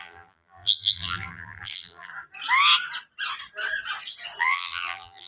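Several caged birds of different kinds chirping and calling over one another, with quick sharp chirps and repeated rising calls, and a short high-pitched double note about half a second in.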